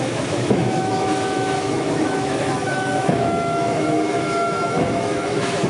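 Railway turntable turning a steam locomotive: a steady mechanical whine of several held tones over a constant hissing noise, with crowd chatter.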